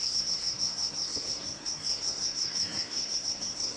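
A cricket chirping: a faint, high trill pulsing evenly several times a second.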